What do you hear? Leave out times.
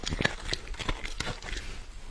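Shaved ice being crunched and chewed, with a metal spoon scraping and scooping crushed ice in a plastic tub: a dense, irregular run of crisp crunches.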